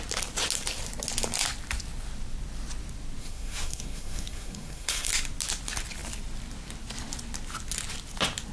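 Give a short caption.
Black magnetic putty slime, still slightly sticky, being stretched, folded and squeezed by hand: wet sticky crackling with many small sharp clicks and pops of trapped air bubbles.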